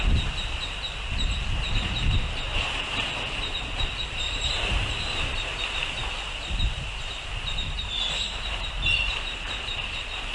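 Wind buffeting an outdoor microphone in gusts, with a steady high-pitched hiss and faint rapid chirping running above it.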